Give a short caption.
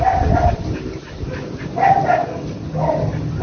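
Jack Russell Terrier giving about six short yelping whines while mating, the later ones in quick pairs.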